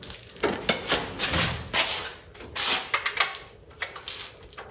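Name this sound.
heater box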